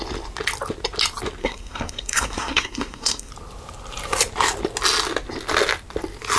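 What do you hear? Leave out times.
A person eating: crunchy bites and chewing, with many short crisp crackles.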